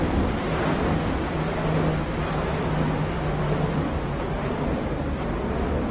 崎頂, 竹南鎮 Zhunan Township - Wind
Wind, Wind Turbines, forest, Zoom H2n MS+XY
Zhunan Township, 台61線, 30 August 2017, 12:00